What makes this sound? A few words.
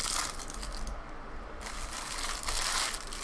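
foil wrapper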